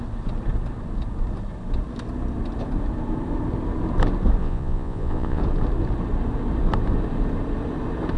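Car engine and road noise heard from inside the cabin while driving, a steady low rumble, with a couple of short sharp clicks about four and seven seconds in.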